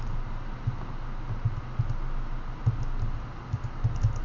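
Scattered clicks of computer keys, a few irregular taps over a steady low hum.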